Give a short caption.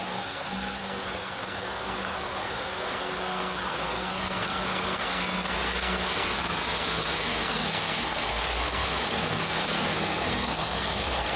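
N-gauge model trains running on the layout's track.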